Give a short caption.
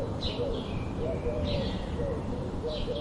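Forest birds calling.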